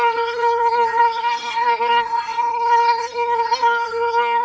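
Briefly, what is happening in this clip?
Sentry 10V1T single-tone outdoor warning siren sounding a loud, steady tone that holds one pitch without rising or falling: the steady alert signal of a 3-minute siren test.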